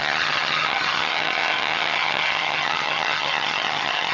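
Milwaukee M18 Fuel impact driver running in reverse, hammering steadily as it backs a long lag bolt out of a hardwood stump.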